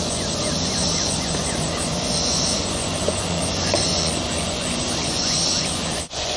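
Lakeside ambience of insects calling in short high buzzes repeating about every second and a half, with quick faint chirps and a steady low hum underneath. One light click about four seconds in.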